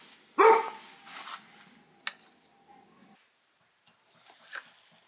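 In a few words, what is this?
dog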